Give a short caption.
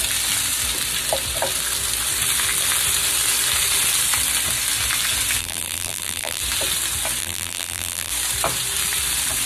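Dried chiles, tomato and onion frying in oil in a pan over low heat: a steady sizzle with scattered small pops.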